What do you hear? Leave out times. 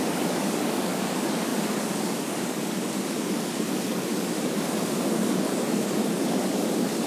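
Ocean surf breaking and washing in on a beach.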